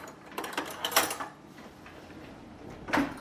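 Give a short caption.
Dishes and kitchen utensils being handled.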